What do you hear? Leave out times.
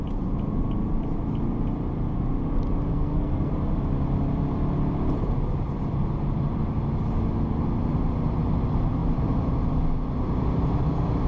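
BMW 420d four-cylinder turbodiesel heard from inside the cabin under hard acceleration at motorway speed, with wind and tyre noise.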